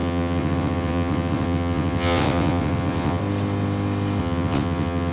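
Steady electrical mains hum with a stack of overtones, with a brief scratchy rustle about one and a half seconds in.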